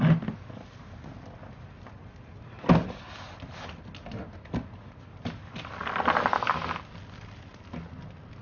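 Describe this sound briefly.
Cardboard fireworks-cake box being handled and unwrapped by hand: the box knocking and scraping on the floor, with cardboard and paper wrapping crinkling and tearing in short bursts and sharp clicks.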